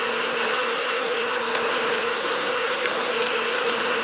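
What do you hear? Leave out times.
A steady mechanical hum with one constant tone runs throughout. Over it come scattered small clicks and taps as an adjustable wrench and fingers work the switch's mounting nut on the fan's plastic motor housing.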